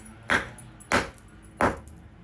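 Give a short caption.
A hand hammer striking a chunk of dolomite rock held on a concrete floor.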